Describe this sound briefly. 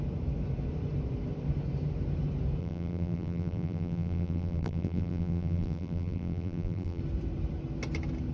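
Airliner cabin noise in flight: a steady, loud low rumble of engines and airflow with a constant low hum.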